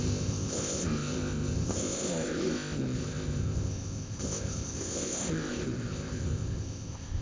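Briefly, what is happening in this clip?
Tuned Seat Ibiza TDI turbodiesel engine being revved while parked, its pitch climbing and falling again and again, about a dozen times.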